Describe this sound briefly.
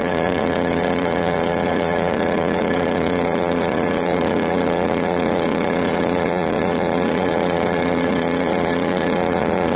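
Small fibreglass skiff's engine running steadily at constant speed as the boat cruises.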